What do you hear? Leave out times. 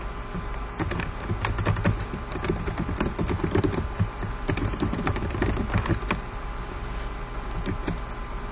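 Typing on a computer keyboard.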